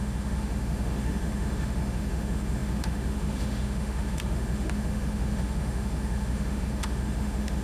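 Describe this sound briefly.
Steady low rumble of a vehicle's running engine, heard from inside the cab.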